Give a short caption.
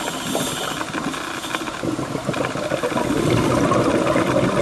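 Scuba diver breathing through a regulator underwater.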